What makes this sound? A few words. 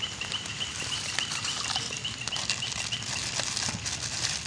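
water splashing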